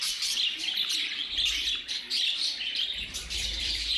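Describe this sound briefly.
A flock of caged budgerigars chattering and chirping continuously, many birds calling at once.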